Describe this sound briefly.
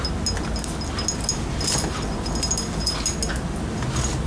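Kittens playing with a feather wand toy on a cushion: scattered soft taps, scuffles and rustles as they pounce and bat at it, with a faint high ringing that comes and goes.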